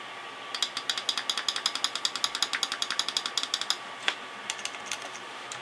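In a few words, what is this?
computer clicks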